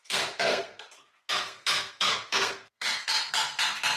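A woodcarver's hammer strikes the end of a carving chisel, driving it into a wooden statue. The strikes come in three runs, with short pauses between them: first two, then four, then about six, each a sharp crack with a brief ring.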